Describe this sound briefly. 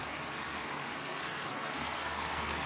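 Night insects, crickets, chirping in a steady, high, continuous trill.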